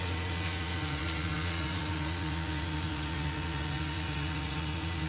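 Steady low mechanical hum at one constant pitch, with no change in speed and no cutting or impacts.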